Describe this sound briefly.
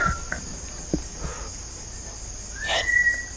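Unseen whistling.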